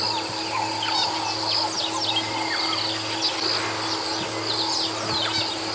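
Bush ambience: many short, quick bird chirps scattered throughout over a steady high insect drone, with a faint steady low hum underneath.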